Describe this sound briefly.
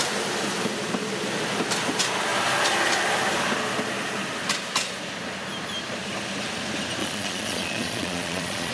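KiHa 183 diesel multiple unit pulling out and running past close by at low speed: a steady diesel engine hum with wheel and car noise.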